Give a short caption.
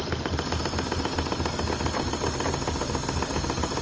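Stuart 10V single-cylinder steam engine running steadily at speed, a rapid even beat of exhaust and working parts under a high hiss.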